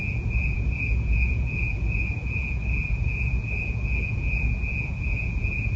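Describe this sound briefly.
An insect trilling steadily on one high pitch, with a fast pulsing to the trill, over a low steady rumble.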